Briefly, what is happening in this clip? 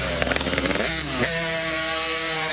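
A 50cc kid's dirt bike engine revving up and down as it is ridden around the track, its pitch rising and falling again and again with each burst of throttle.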